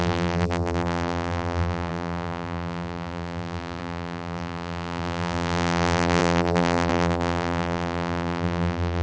Ponso no Tao, Taiwan - In the beach
sound of the waves, In the beach
Zoom H2n MS +XY